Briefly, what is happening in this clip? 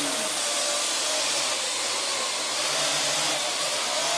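Parrot AR.Drone quadcopter in flight, its four electric motors and propellers whirring steadily, the pitch wavering up and down as it hovers and manoeuvres.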